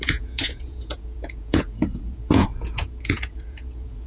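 Sharp plastic clicks and snaps, about ten at uneven spacing with the loudest about two and a half seconds in, as a plastic pry tool works the plastic cover around the cameras of a Sony Xperia Pro-I loose from the phone's frame.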